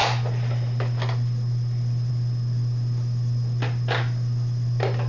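A few short plastic clicks and rustles from a Nerf Elite Trilogy blaster being handled as a shell is loaded into it, over a steady low hum.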